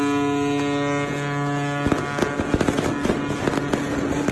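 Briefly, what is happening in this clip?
A low steady drone.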